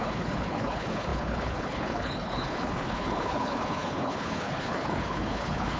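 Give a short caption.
Steady city street traffic noise, an even rush with no distinct passing vehicle.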